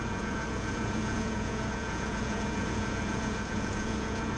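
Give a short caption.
Valtra A93 tractor's four-cylinder diesel running steadily under load, driving an Agrimaster KP 2600 flail mower that is cutting grass. A constant rumble with a few steady whining tones.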